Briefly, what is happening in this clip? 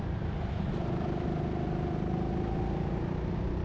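Onboard go-kart engine running hard, its note dipping and rising again several times as the kart slows for corners and accelerates out of them.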